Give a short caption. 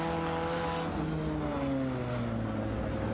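A field of compact dirt-track race cars running together at speed.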